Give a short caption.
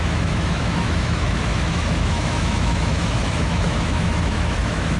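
Steady heavy rain pouring down in a hailstorm.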